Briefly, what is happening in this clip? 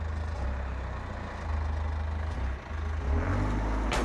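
A JCB forklift's engine running and revving up and down again and again as it works.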